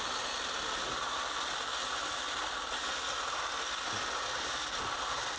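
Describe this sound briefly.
Hand-held stick blender with a whisk attachment running steadily, whisking oil and honey in a small glass bowl.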